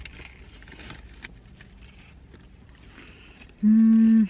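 A woman chewing a bite of pizza bread, with faint clicks and crinkles, then near the end a loud, steady hummed "mmm" of enjoyment lasting under a second.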